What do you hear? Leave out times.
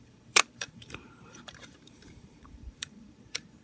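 Plastic parts of a transforming robot toy clicking as they are handled and pegged together: a scatter of sharp, separate clicks.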